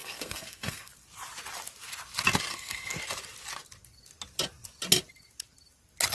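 Burning, charred wood pieces being set with metal tongs onto the lid of a cast iron Dutch oven: irregular clicks, knocks and scraping crackles of wood and embers on iron.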